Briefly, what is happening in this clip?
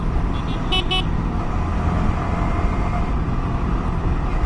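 Yamaha R15 motorcycle's single-cylinder engine running at road speed with steady wind noise, dropping in pitch as the bike slows into traffic.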